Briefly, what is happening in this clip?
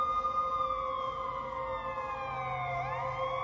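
Police car siren wailing slowly.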